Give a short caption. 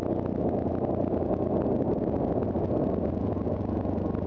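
Yamaha Grizzly ATV's single-cylinder four-stroke engine running steadily as the quad is ridden along a rough dirt trail, picked up by a rider-mounted microphone.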